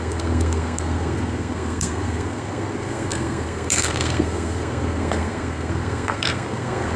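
Small plastic Lego bricks being pressed together and handled: several sharp clicks, the loudest about one and a half seconds in and about three and a half seconds in, the second with a brief scrape.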